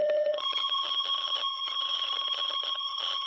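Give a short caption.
Two-tone sequential fire dispatch paging tones over a radio.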